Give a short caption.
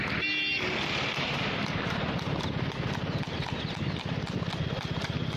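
A horse trotting fast on an asphalt road while pulling a two-wheeled cart: a rapid, even clip-clop of hoofbeats over a steady low rumble.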